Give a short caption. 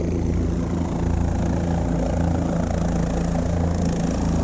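Helicopter running close by: the steady, loud drone of its rotor and engine, with a low pulsing beat.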